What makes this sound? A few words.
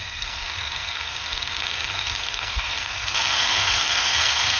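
frying chicken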